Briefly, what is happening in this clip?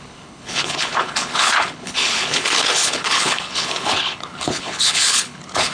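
Paper rustling in several bursts as the pages of a spiral-bound notebook are turned and the notebook is flipped over and laid flat.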